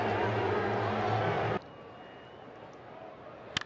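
Ballpark crowd noise with a low steady hum underneath, which cuts off abruptly less than two seconds in and gives way to a quieter stadium murmur. Near the end comes one sharp crack of a bat hitting a pitch.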